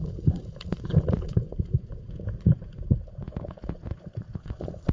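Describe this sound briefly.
Underwater ambience: a low rumbling water noise with irregular sharp clicks and knocks scattered throughout.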